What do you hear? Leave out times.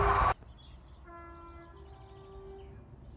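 Train horns sounding in short two-tone blasts, each a low note stepping up to a higher one. The first comes over a train's loud running noise.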